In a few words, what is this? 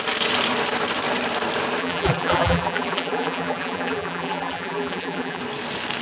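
pouring water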